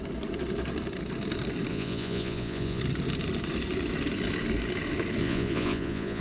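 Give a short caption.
Mehano HO-scale model steam locomotive running on its track: the steady whir of its small electric motor and the rattle of wheels on the rails.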